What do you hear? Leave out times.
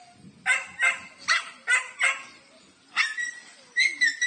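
Dogs barking and yelping in about eight short, loud bursts during a scuffle between dogs.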